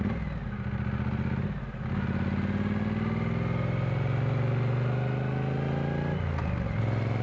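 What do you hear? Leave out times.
Triumph Speed Twin 900's parallel-twin engine under way, its pitch climbing as it accelerates.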